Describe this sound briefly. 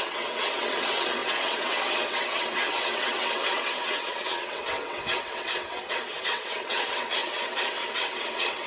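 Maize kernels rattling and sliding in a metal roasting box shaken back and forth over a wood fire: a steady, rhythmic scraping.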